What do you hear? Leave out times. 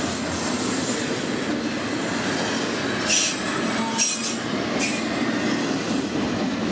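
Double-stack intermodal container train rolling past close by: a steady, loud rumble and clatter of steel wheels on the rails.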